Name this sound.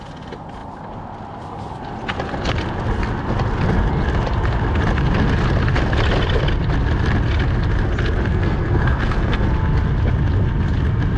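wind noise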